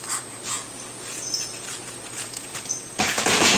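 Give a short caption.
A baby handling a plastic shape-sorter lid on a foam play mat: scattered light plastic clicks, taps and scrapes.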